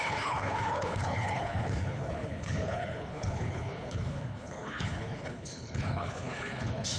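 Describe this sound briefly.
Basketball bouncing on a hardwood gym floor during play, with players and spectators calling out in the echoing hall.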